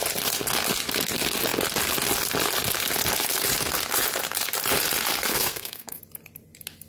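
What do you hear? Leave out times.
A parcel's packaging being unwrapped by hand, crinkling and tearing.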